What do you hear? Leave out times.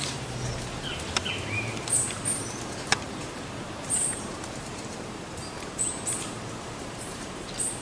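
Birds calling in woodland: many short, high-pitched chirps and squeaks scattered throughout.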